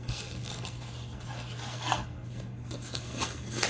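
Rustling and crinkling of a snack package being handled, in several short scrapes, the loudest near the end, over a steady low hum.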